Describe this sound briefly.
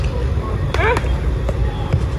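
Players on a football pitch calling out in short shouts, with a few sharp thuds of a ball being kicked and a steady low rumble underneath.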